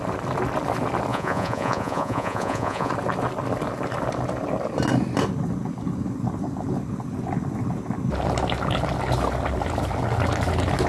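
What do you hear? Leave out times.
Pork broth boiling hard in an aluminium pot, with a steady bubbling, while a metal utensil stirs the meat and clinks sharply against the pot now and then.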